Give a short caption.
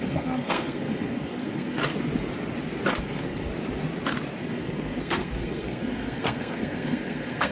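Steady high-pitched drone of insects.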